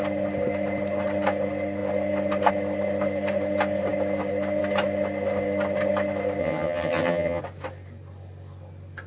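Hoover Dynamic Next washing machine's motor turning the drum with a steady whine and scattered light clicks. It stops about seven and a half seconds in, leaving a lower hum.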